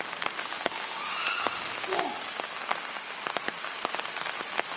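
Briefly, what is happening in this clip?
Steady rain falling, with many small sharp drop clicks in the patter.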